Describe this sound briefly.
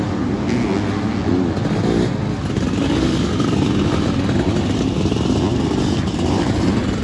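Motocross sidecar outfits racing past on a dirt track, their engines revving hard, with the pitch rising and falling as they take the corner.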